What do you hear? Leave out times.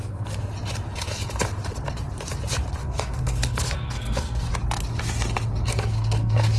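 Small tied-up paper card being untied and unfolded by hand: light paper rustling and crinkling with many small, irregular clicks, over a steady low hum.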